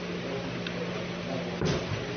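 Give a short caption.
Kitchen handling noises.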